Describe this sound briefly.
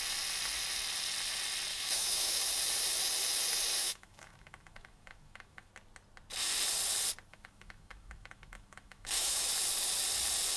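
WD-40 aerosol can spraying penetrating oil through its red straw onto a rust-seized bolt, hissing in three spells.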